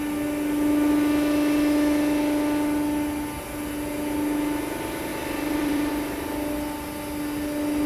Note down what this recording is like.
A boat entering in the Varennes-Sur-Seine sluice. In first, the doors opening, after the boat, and at the end the doors closing. The boat is called Odysseus. Shipmasters are Françoise and Martial.